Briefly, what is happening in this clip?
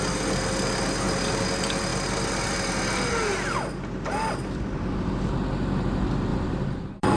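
4x4 engine running with its wheels churning through deep mud.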